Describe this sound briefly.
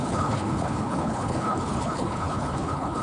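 Jet airliner engines running at a distance: a steady rushing roar with a thin whine that slowly rises in pitch.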